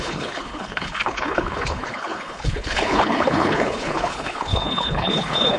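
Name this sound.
canoe paddle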